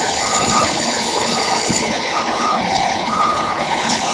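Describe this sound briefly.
Fire engine reversing alarm beeping at an even pace as the rig backs up, over its diesel engine running.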